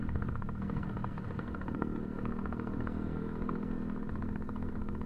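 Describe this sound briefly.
Motorcycle engine under way on the road.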